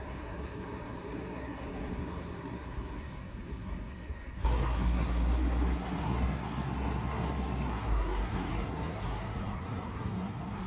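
Road traffic noise from passing cars: a steady low rumble and hiss that turns suddenly louder and deeper about four seconds in.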